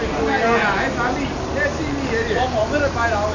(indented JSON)
{
  "title": "Chencuokeng River, Sanzhi Dist., New Taipei City - Stream",
  "date": "2012-06-25 12:19:00",
  "description": "Stream, Beside streams, Traffic Sound\nZoom H4n+Rode NT4 ( soundmap 20120625-32)",
  "latitude": "25.25",
  "longitude": "121.52",
  "altitude": "96",
  "timezone": "Asia/Taipei"
}